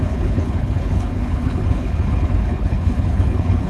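Boeing 737-700 rolling along the runway after landing, heard inside the cockpit: a steady low rumble.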